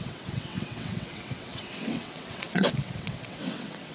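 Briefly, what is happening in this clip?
Kunekune pig grunting softly and snuffling with its snout close by.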